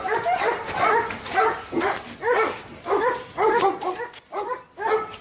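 German Shepherd barking repeatedly, about two barks a second.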